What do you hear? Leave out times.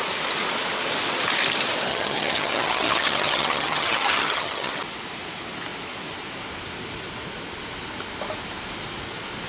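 Water rushing and splashing.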